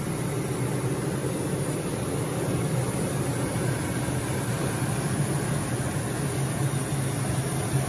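The 3.5-litre D-4S V6 of a 2016 Toyota Tacoma with over 200,000 miles, running at a steady idle with the hood open.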